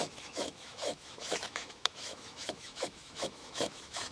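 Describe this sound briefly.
Beavercraft AX1 short-handled hatchet shaving curls down a dry stick braced upright against a log, as when making a feather stick.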